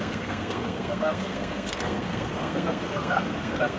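A parked van's engine idling steadily, with scattered murmured talk from people gathered close by.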